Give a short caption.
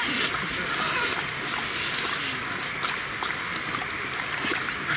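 Rain pattering on the tent's fabric: a steady hiss dotted with many small, irregular drop ticks.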